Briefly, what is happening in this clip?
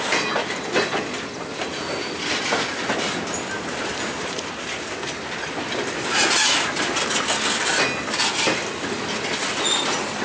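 Empty TTX flatcars of a freight train rolling past close by: a steady rattle of steel wheels on the rails with repeated clicks as the wheels cross rail joints.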